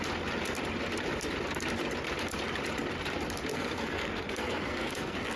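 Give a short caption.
Mahjong tiles clattering loudly as they are swept into the centre of an automatic mahjong table.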